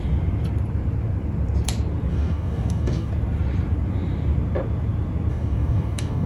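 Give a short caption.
Small scissors snipping thread tails: a few sharp, separate snips spread out over a steady low hum.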